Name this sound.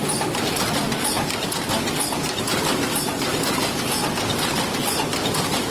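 paper cup machine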